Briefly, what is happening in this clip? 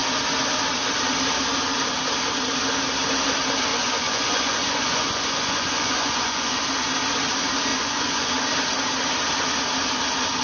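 Band sawmill running steadily, its blade cutting lengthwise through a large log to slice off a plank.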